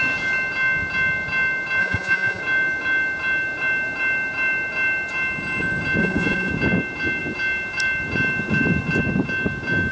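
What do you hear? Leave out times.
Freight train rolling slowly through a grade crossing: a diesel locomotive and hopper cars rumble past.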